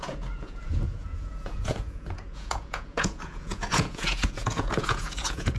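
Cardboard tyre box being handled, with a string of irregular clicks, knocks and rustles, the loudest knock about four seconds in.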